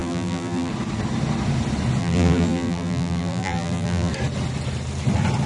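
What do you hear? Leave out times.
Fish frying in a large karahi of hot oil, a steady sizzle, over the steady low hum of an idling engine, with a few brief knocks.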